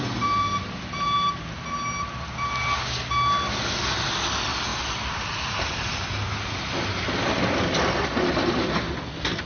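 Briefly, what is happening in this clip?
Ford F-250 plow truck working back and forth.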